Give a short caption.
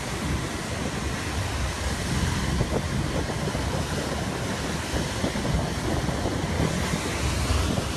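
Wind buffeting the microphone over the steady rush of waves and churned water, recorded aboard a boat running fast through choppy sea.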